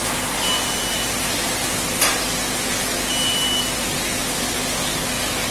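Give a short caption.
Sharp Carousel microwave oven running with a steady fan whoosh and low electrical hum.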